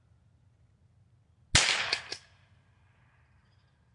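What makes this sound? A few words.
rifle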